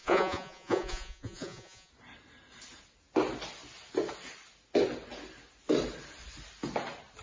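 Footsteps on a hard indoor floor, a single step about every second with a pause of over a second near the middle, each a short knock in an echoing hallway.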